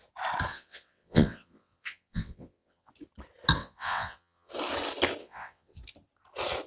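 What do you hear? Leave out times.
Instant ramen noodles being slurped and chewed by two people.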